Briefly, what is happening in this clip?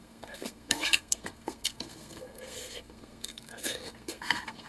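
Close-miked eating sounds from a person eating spicy beef soup and side dishes: chewing, biting and wet mouth noises, with chopsticks and a spoon clicking against a stone pot and plates.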